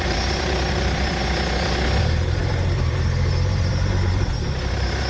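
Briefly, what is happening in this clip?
A vehicle engine runs slowly throughout.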